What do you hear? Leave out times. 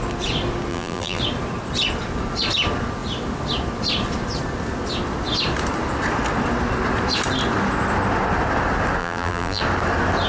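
Small birds chirping.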